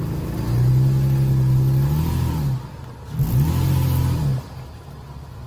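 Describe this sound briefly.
Toyota Tacoma pickup's engine revving in repeated surges as the truck crawls over a dirt mound, easing off between them.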